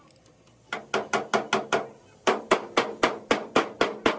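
Hammer beating out a dent in a car's sheet-metal body panel: quick, even sharp knocks about four a second, a run of about six, a short pause, then a longer run that carries on.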